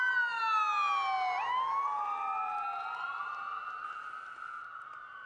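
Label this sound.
ambulance siren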